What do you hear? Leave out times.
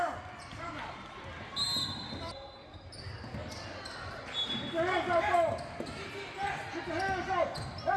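A basketball bouncing on a hardwood gym court during live play, with players and spectators calling out across a large, reverberant gym.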